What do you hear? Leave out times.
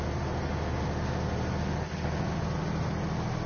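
Diesel engine of a Bangkok canal water taxi running loud and steady as the boat travels, a deep drone with a thin high whine above it.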